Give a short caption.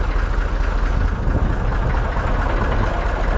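Small farm tractor's engine running steadily, working its hydraulic lift.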